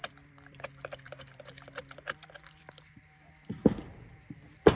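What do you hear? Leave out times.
A dog gnawing a large bone: a run of small sharp clicks and crunches from teeth on bone.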